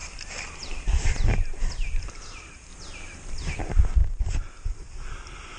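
Low bumps and rumbles of handling the rod and landing net close to the camera, twice in loud spells, over a faint steady stream wash, with several short high notes sliding downward from a bird calling.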